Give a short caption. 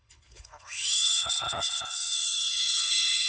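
A large frog's screaming distress call, made with its mouth held open.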